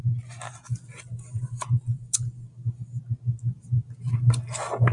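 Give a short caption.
Pages of a picture book being turned and handled.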